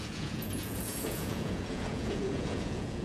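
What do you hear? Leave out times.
Freight cars rolling past close by: a steady rumble with wheel clatter.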